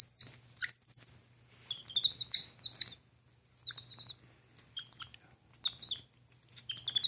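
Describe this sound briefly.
Capuchin monkey giving a run of high-pitched squeaky chirps.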